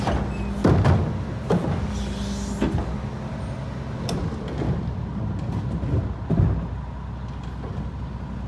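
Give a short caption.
Garbage truck running steadily with a constant whine over the engine hum.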